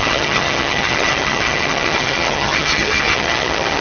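Helicopter hovering, heard loud at the open cabin door: a dense, steady rush of rotor and engine noise with a steady high whine running through it.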